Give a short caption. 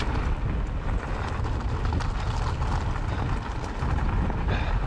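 Strong wind buffeting a helmet-mounted GoPro's microphone: a heavy, steady low rumble, with a few faint clicks and rattles over it.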